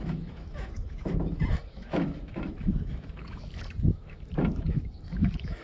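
Irregular splashing and sloshing of water against a small canoe, with dull knocks, as a hooked giant snakehead fights close alongside and a wooden paddle works in the water.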